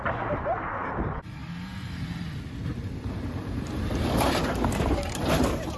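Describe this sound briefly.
Mazda car engine running rough and revving in two loud, noisy spells with a few low rising and falling pitches.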